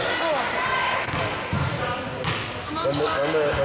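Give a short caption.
Indoor basketball game on a hardwood court: a basketball dribbling, sneakers squeaking in short high chirps, and players and coaches calling out, all echoing in a large gym.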